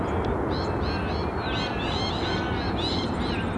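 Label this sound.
birds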